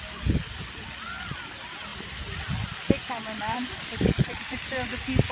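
Distant children's voices over the steady hiss of splash-pad water jets, with a few low thumps on the microphone.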